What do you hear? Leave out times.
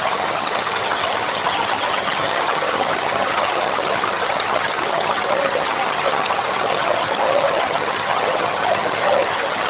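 Small forest stream running steadily over rocks.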